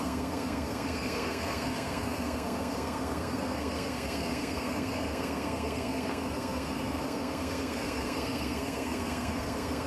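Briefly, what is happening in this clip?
Steady jet aircraft engine noise, with no break or rise or fall.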